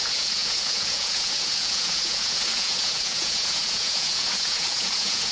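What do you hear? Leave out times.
Steady hiss of a small waterfall pouring into a shallow pool, with a light slosh of water.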